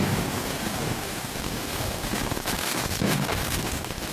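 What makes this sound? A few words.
fireworks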